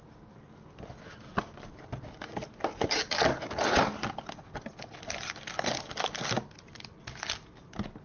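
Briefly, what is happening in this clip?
A 2021 Panini Prestige football trading card Mega Box being torn open by hand and its foil packs pulled out. Irregular tearing and crinkling of wrapper and cardboard, coming in spells with short pauses between.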